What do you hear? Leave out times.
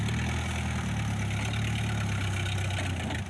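Diesel engine of a Kubota DC-95 rice combine harvester running steadily.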